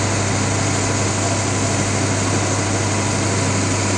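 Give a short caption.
Ambulance engine idling with a steady, unchanging low hum.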